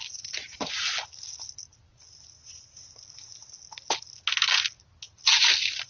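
Dry fallen leaves and dead sticks crunching and rustling as a long dead branch is handled and dragged through the leaf litter. The sound comes in several short bursts, the loudest a little under two-thirds of the way in.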